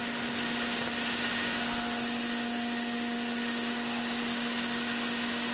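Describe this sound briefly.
Steady electric motor hum of workshop machinery running, a constant pitched tone over an even hiss.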